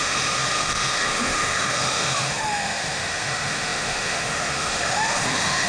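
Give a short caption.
Kyvol V20 cordless stick vacuum running, a steady rush of air with a high motor whine, not so loud.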